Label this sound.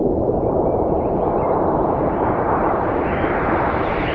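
noise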